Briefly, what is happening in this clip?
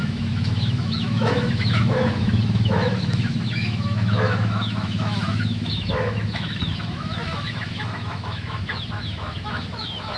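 A flock of native free-range chickens clucking while pecking at the ground and wooden feeders, with many quick pecking taps.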